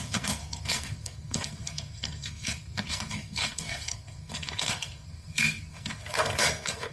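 Irregular clicks, taps and clatters of kitchen utensils being handled: hand-mixer beaters lifted out of and knocked against a plastic mixing bowl, with a few sharper knocks about five and a half and six and a half seconds in.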